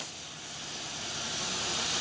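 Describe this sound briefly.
Plasma torch of a CNC pipe cutting machine cutting through a steel pipe.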